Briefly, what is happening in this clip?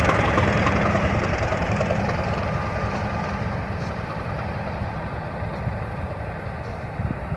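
Class 37 diesel locomotive and its train of coaches passing.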